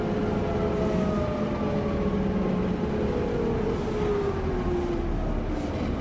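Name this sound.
bus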